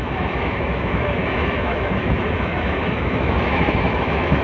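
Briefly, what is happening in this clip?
Two trains passing each other at speed on adjacent tracks.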